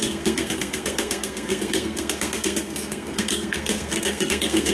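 A fork beating eggs and batter in a stainless steel bowl: a quick, steady run of clicks as the fork strikes the metal bowl.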